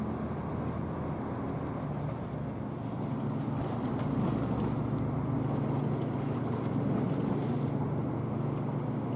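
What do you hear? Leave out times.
Steady low drone of a research vessel's diesel engines carried across the water as the ship passes, over an even rush of noise.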